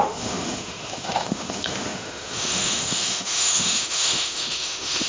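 Chalkboard duster wiping chalk off a green chalkboard, a scratchy rubbing hiss in repeated back-and-forth strokes that starts about two and a half seconds in.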